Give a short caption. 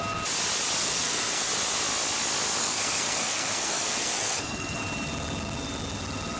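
Military helicopter in flight, heard from the open gunner's door: a steady turbine whine over the rotor and engine noise.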